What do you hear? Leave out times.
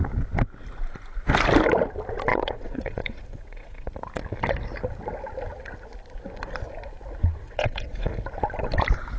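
Water sloshing and gurgling.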